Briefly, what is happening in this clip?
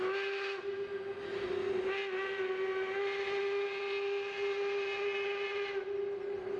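Steam locomotive whistle on Baldwin Locomotive Works #26.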